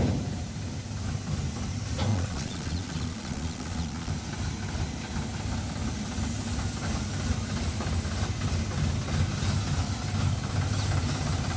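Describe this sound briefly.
Diesel tractor engine running as the tractor pulls its trailer closer.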